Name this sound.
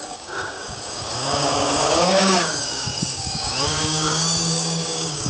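quadcopter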